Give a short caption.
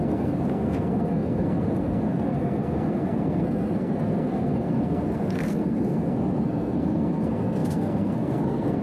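Steady cabin noise of an Airbus A320-family jet climbing after takeoff: the engines and rushing air heard through the fuselage as an even, low rumble.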